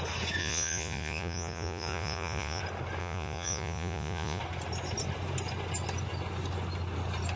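Dump truck's diesel engine running steadily with the tipper bed raised, as its load of soil slides out onto the pile, with scattered light clatter.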